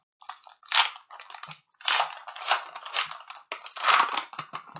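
A foil trading-card pack wrapper being torn open and crinkled by hand, in a string of short, irregular crinkling rustles.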